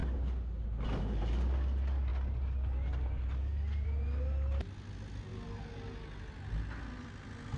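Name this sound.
wheel loader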